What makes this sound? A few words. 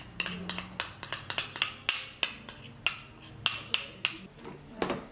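utensil on dishes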